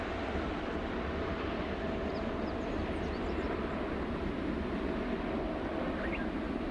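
Jet engines of an ANA twin-engine wide-body airliner rolling down the runway: a steady, even engine noise with a faint constant hum.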